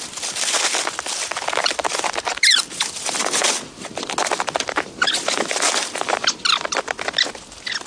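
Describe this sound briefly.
Tent fabric crackling and rustling as it is shaken out and spread on the snow, mixed with footsteps crunching in snow; the crackles come in irregular clusters with a few quieter gaps.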